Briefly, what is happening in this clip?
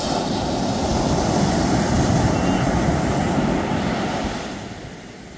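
Small ocean waves breaking close by and washing up over the sand, the surf swelling and fading several times as each wave comes in and draws back.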